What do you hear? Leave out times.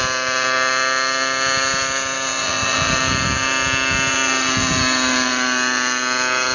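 Radio-controlled model helicopter in flight.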